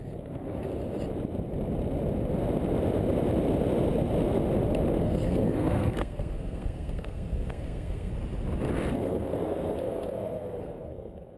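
Loud wind noise from airflow over the camera microphone during a tandem paraglider flight: a steady rushing that builds over the first couple of seconds and fades away near the end.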